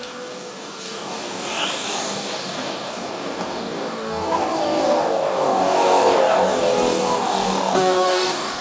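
A motor vehicle's engine passing by. It grows louder to a peak about five and a half seconds in, then fades with its pitch dropping.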